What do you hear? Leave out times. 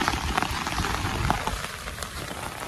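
Steady rain falling, heard as an even hiss with fine drop ticks.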